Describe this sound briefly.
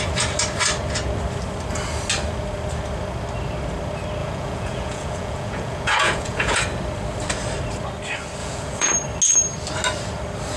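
Metal clinks, taps and rattles of steel suspension parts and hand tools being handled as a control arm and ball-joint mock-up is taken apart.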